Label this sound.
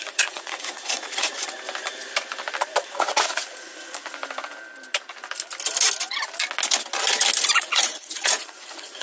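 tool clatter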